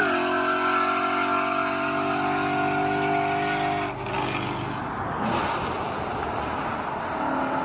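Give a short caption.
Straight-piped Ford Mustang GT's 5.0 V8 under hard acceleration. The pitch climbs with the revs and drops sharply at each upshift, several times over.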